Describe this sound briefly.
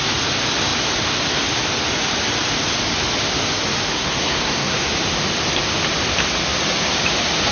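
Waterfall rushing and splashing onto rock, a steady, loud rush of falling water.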